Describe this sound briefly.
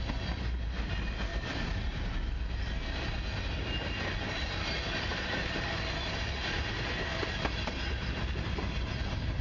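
Freight cars of a long mixed freight train rolling past on steel wheels over the rails, a steady, continuous sound heaviest in the low end.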